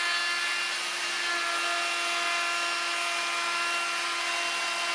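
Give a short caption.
Erbauer router fitted with a 12.7 mm Trend round-over bit running at speed and cutting a rounded edge into a southern yellow pine shelf: a steady high whine over the rasp of the cut.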